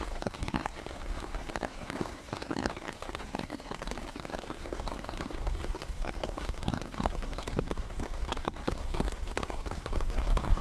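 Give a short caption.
Steady rain falling on an open umbrella held overhead: a dense, even patter of individual drops hitting the canopy, with a faint low rumble underneath.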